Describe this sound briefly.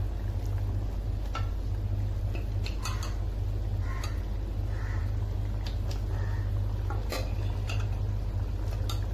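Curry bubbling in a stainless steel pan over a steady low hum.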